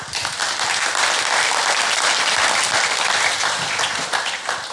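Audience applauding: many hands clapping that starts at once, holds, then dies away near the end.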